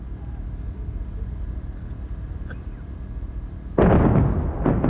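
Artillery shell explosions on a firing range: a sudden loud blast about four seconds in that dies away over a second, with a second bang about a second later, over a low steady rumble.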